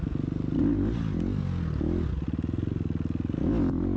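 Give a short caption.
Enduro motorcycle engine running hard, its revs rising and falling again and again, with a steady rushing noise over it.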